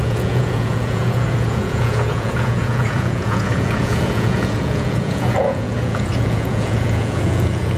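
A steady low mechanical hum, like a motor or engine running, with a few faint short clicks near the middle.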